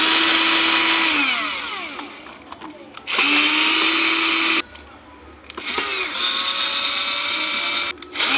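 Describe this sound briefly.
Power drill/driver backing screws out of a plastic tool housing: five short runs, each spinning up to a steady whir and winding down as the screw comes loose, the last one the loudest.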